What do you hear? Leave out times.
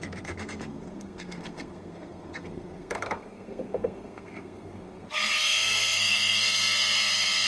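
Small benchtop metal lathe running, a steady whine with many high overtones.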